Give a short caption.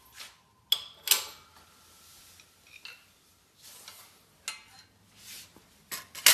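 Scattered metallic clinks and knocks from handling a homemade aluminum louver-punch die set and its sheet metal.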